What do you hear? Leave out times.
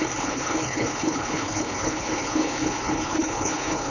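Diesel injection pump test bench running a VE rotary injection pump under test: a steady mechanical hum with a regular pulsing beat.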